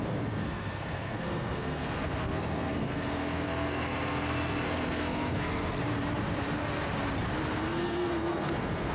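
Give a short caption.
Motor vehicle driving through city traffic: the engine runs with its pitch rising and falling as it speeds up and slows, over steady wind and road noise.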